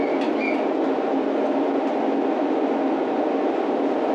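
Diesel railcar idling steadily, a continuous low hum. About half a second in come a couple of short clicks and a brief high tone.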